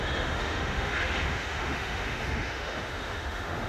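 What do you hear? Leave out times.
Dense city road traffic: a steady rumble of engines and tyres.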